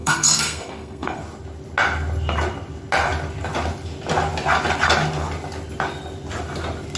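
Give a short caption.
Wooden spatula stirring and scraping a thick, sticky aval (flattened rice) dough around a nonstick pan, in irregular strokes with occasional knocks against the pan.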